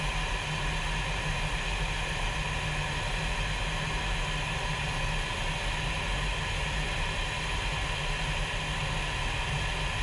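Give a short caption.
Steady jet engine and rushing air noise inside a fighter jet's cockpit in flight, unchanging throughout.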